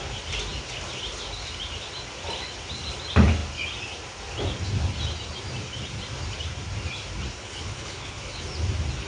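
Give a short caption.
Baby chicks peeping faintly and continually in their boxes; the chicks are huddled and chilled after rain wet their bedding.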